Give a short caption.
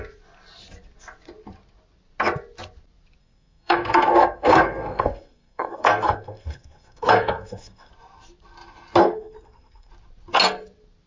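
Hand tools working a copper compression fitting on a radiator pipe. First comes a long run of rapid small clicking strokes.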